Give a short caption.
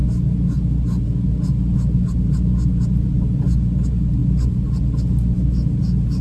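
A colored pencil shading on fabric.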